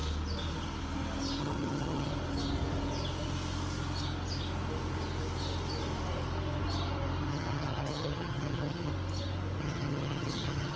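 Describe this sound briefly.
Distant Fiat 766 DT tractor running with its O.S.M.A. flail mowing arm, a low steady drone that swells and eases a few times. Birds chirp in short, quick calls throughout.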